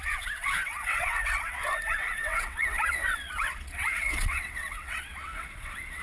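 A crowd of sled dogs yelping and howling over one another as the team takes off, with a single knock about two-thirds through.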